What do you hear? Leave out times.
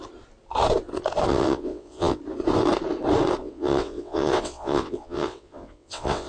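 Someone biting and chewing hard frozen ice balls.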